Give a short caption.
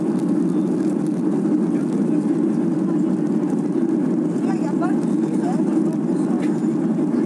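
Steady drone of a Ryanair Boeing 737's jet engines and airflow, heard from inside the passenger cabin while the airliner climbs after takeoff.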